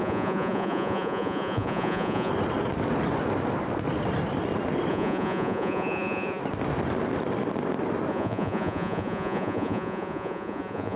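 Aerial fireworks display going off: a continuous barrage of bursts and crackling with no pause.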